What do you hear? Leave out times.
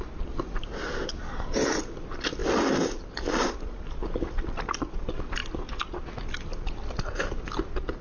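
Close-miked eating of noodle soup: wet chewing and mouth noises throughout.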